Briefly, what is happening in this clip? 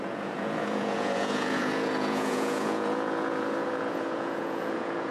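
Street traffic.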